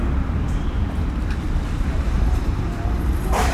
10 magpies in a tree